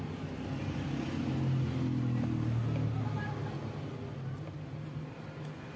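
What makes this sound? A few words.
vehicle engine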